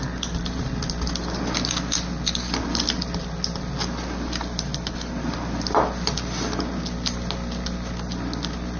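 Crumpled aluminum foil dabbed against soft polymer clay to texture it: faint, irregular light ticks and crinkles, with one slightly louder knock about five and a half seconds in. A low steady hum lies underneath.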